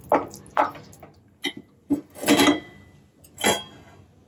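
Steel cookware being handled: about six separate knocks and clinks, two of them past the middle ringing briefly like metal, as a steel plate lid is set on a pot.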